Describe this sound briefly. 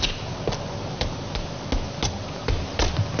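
Hurried footsteps over a steady hiss.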